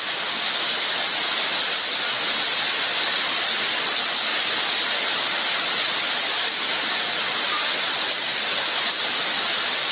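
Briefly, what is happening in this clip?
Heavy rain pouring down steadily, a loud, even hiss with no let-up.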